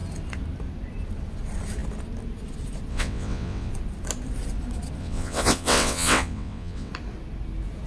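Crochet handling sounds: the hook and cotton yarn being worked through stitches, with a few small clicks and a louder rustle of the piece being handled about five and a half seconds in.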